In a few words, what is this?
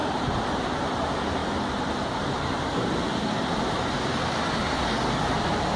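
ambient noise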